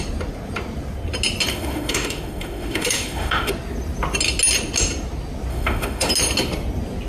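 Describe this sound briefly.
Metal spanner clicking and scraping against a spark plug as the plug is tightened into the motorcycle's cylinder head.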